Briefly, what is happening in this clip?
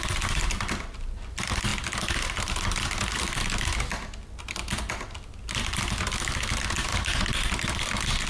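Typing on a Durgod Taurus K320 mechanical keyboard with Cherry MX Red switches: a dense stream of key clacks in runs.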